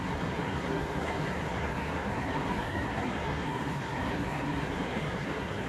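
Steady motor hum of aquarium filters running, even and unbroken, with a faint high tone.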